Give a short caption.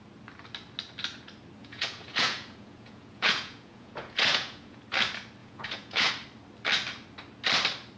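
A Lego pistol powered by spring and rubber band being worked by hand: sharp plastic clicks and snaps from its slide and firing mechanism.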